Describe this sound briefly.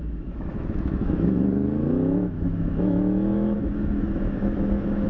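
Yamaha R1's inline-four engine pulling as the bike rides, its pitch climbing through the revs several times.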